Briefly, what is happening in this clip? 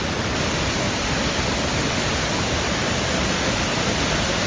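Loud, steady rush of the Niagara River pouring over the American Falls and through the rapids at its brink, an even unbroken noise.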